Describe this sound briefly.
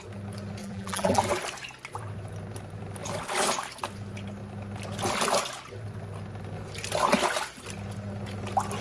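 Giantex EP23113GB top-loading washing machine agitating a wash.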